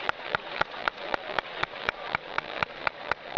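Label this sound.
crowd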